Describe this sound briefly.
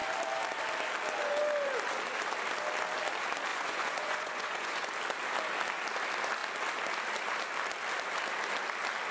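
A large crowd applauding steadily, with a few voices faintly audible over the clapping.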